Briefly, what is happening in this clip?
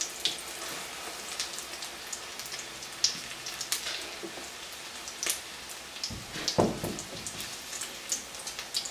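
Egg-battered potato cakes frying in hot oil in a nonstick pan: a steady sizzle with frequent pops and crackles as the oil splatters.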